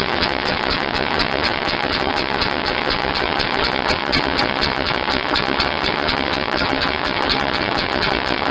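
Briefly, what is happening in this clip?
Vintage Nuffield tractor's engine running loud and steady, with a rapid, even firing beat.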